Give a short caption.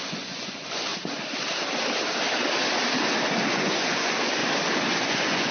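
Snowboard sliding over packed snow.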